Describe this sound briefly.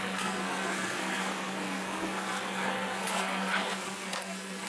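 Skewered meat sizzling on a charcoal grill, a steady hiss with a few short clicks, over a constant low hum.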